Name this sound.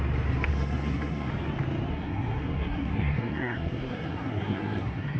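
vehicle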